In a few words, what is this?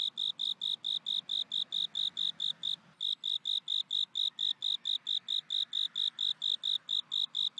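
cricket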